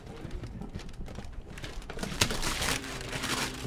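Cardboard box being torn open by hand, with crinkling packing, in irregular bursts of rustling; the loudest comes nearly two and a half seconds in.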